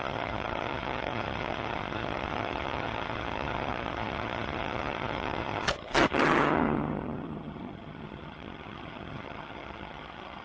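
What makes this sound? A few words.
shotgun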